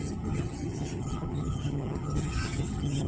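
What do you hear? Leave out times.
Heavy tracked earthmoving machinery running: a steady diesel rumble from the excavator and pipelayer sidebooms.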